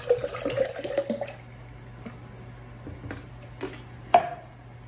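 Thin vinegar-based barbecue sauce pouring from a plastic gallon jug into a glass mason jar, the tone rising slightly as the jar fills; the pour stops about one and a half seconds in. A few light clicks follow, then a sharp knock with a brief ring about four seconds in.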